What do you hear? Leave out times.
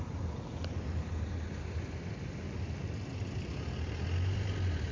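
Road traffic: cars and motorbikes passing on a street, their engines running and rising and falling as they go by.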